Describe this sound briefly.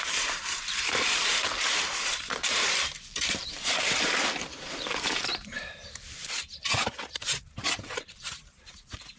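Concrete mix being stirred with a shovel in a plastic mixing tub.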